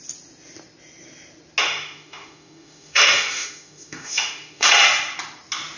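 A hand swiping across a sheet of drawing paper on a table: a series of dry brushing strokes, each starting sharply and fading, with the loudest about two thirds of the way in.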